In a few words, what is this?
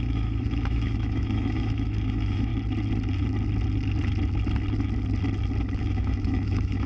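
engine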